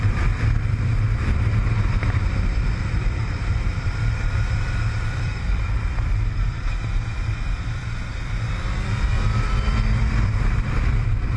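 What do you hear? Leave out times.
Yamaha motorcycle engine running under way through a series of bends, its pitch rising and falling with the throttle. Heavy wind noise on the bike-mounted microphone sits underneath.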